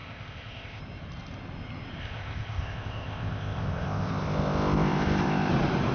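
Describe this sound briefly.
Pilatus PC-24 business jet's twin Williams FJ44 turbofans running as it rolls along the runway after landing.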